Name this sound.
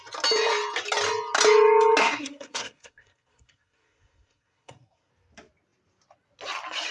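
spoon in pan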